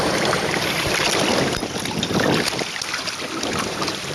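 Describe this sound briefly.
Hobie Tandem Island sailing kayak under way at sea: wind buffeting the microphone and water rushing along the hull.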